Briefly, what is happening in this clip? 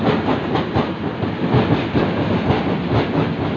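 Komatsu PC200 hydraulic excavator moving on its steel crawler tracks: a continuous rapid clanking and rattling of the track links over the diesel engine.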